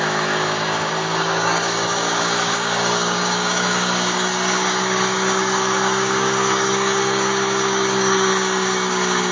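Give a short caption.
A 50cc ATV engine is held at full revs on the rev limiter while its rear tire spins in place in water and chain lube for a smoky burnout.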